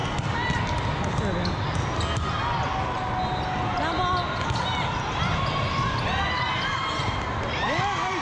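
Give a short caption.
The noise of a large hall full of volleyball courts: many players' and spectators' voices calling and chattering, with volleyballs being struck and bouncing on the hard court floors again and again.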